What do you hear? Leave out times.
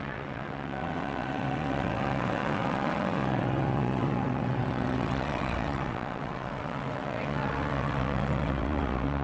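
Engines of vintage military vehicles running as they pass in a slow procession, with people talking over them.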